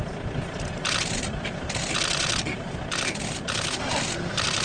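A vehicle engine idling low and steady, with about six short bursts of hiss in the middle stretch, the loudest sounds present.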